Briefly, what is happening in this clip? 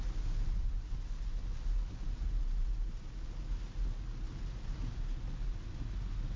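Steady low rumble and hiss inside an electric car's cabin while driving through heavy rain: rain on the glass and tyres on the wet road.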